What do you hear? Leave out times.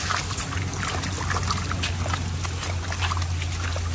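Steady trickling, running-water noise with many scattered short ticks and rustles.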